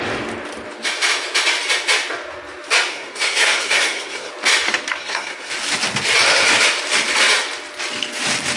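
Plastic packaging crinkling and rustling in irregular bursts while wall-fan parts are handled, with light clinks of the metal wire guards; the loudest stretch of crinkling comes a little past the middle.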